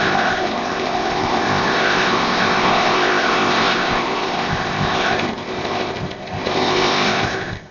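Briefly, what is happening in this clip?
Overlock sewing machine (serger) running at speed, stitching a seam in stretchy spandex jersey.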